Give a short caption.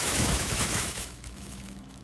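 Large clear plastic bag crinkling and rustling as its neck is handled and closed, with many small crackles. Before that come noisy swells.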